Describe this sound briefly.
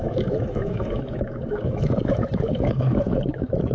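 Scuba diver breathing through a regulator underwater.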